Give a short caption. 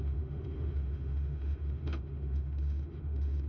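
Steady low rumble of wind buffeting a handlebar-mounted camera's microphone, with road noise while riding, and scattered small clicks and rattles throughout.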